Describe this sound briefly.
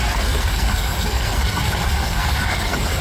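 Steady trickling and running water where house sparrows bathe.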